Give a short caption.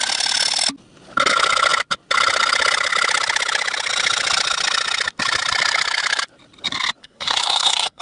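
Hacksaw cutting 1/8 in metal plate clamped in a bench vise: continuous back-and-forth rasping strokes with high ringing tones from the blade and plate that shift in pitch, broken by several brief gaps.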